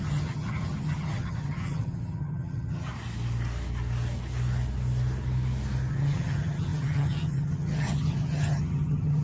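A steady low engine hum, as of a motor idling nearby, growing gradually louder. Faint scrubbing of a rubber curry comb on a horse's coat sits underneath it.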